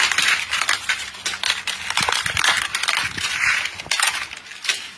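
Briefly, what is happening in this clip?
Crisp sun-dried papad sheets crackling and crinkling as they are peeled off a plastic sheet and torn into pieces by hand: a dense, irregular run of sharp cracks.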